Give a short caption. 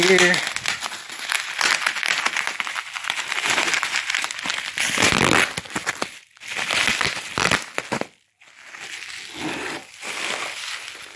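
Plastic bubble wrap crinkling and rustling in irregular bursts as it is handled and peeled open, with sharper crackles.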